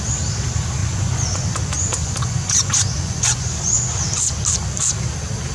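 Short, high-pitched animal chirps and squeaks, a few scattered and a cluster of sharper ones in the middle, over a steady low rumble.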